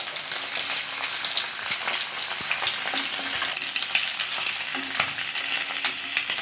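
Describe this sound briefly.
Beaten egg and stuffed boiled eggs sizzling and crackling in plenty of hot oil in a frying pan, with a wooden spatula pushing and turning them.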